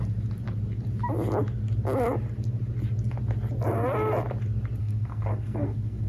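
Newborn Labrador puppies giving several short, high, squeaky whimpers while they nurse, the longest one about three and a half seconds in. A steady low hum runs underneath.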